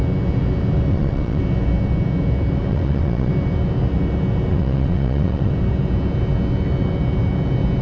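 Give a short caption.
Embraer E190's GE CF34 turbofan engines in flight, heard inside the cabin beside the wing: a steady low rumble with several constant whining tones above it.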